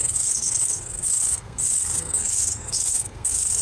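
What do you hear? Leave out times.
Northern cardinal nestlings begging at the nest.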